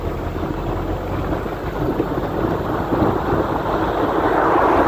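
Steady road and wind noise from a car driving along a paved road. It swells near the end as an oncoming SUV draws close.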